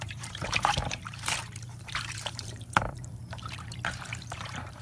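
Water trickling and splashing as raw shrimp are swished by hand in a plastic basin of water, with a few sharper splashes and drips from a plastic colander basket.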